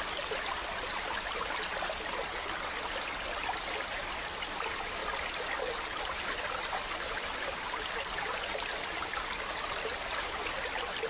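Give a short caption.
Steady rushing hiss like running water, with fine crackles throughout and no change in level.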